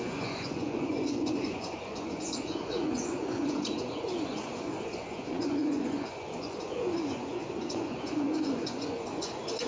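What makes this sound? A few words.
pigeon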